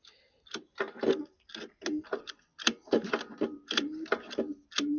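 Small engine of a 2012 Toro Recycler push mower turned over slowly by hand, clicking and knocking about two to three times a second, many knocks with a short low squeak after them. The owner calls the sound definitely not normal and takes the engine for shot, perhaps from a loose connecting rod bearing that binds.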